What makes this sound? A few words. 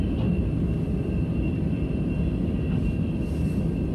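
freight train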